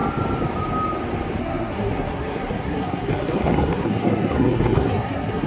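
Steady rumbling of wind on the microphone over the low running of a ferry's engine, out on open water.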